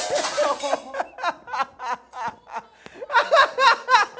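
People laughing hard in quick repeated bursts, with a short pause in the middle. The hiss of window glass that has just shattered is still dying away in the first second.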